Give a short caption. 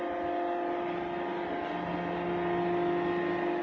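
A hydraulic tire bead-wire puller running with a steady machine hum, opening with a sharp clank.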